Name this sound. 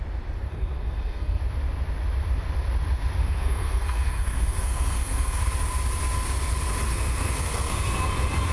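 freight train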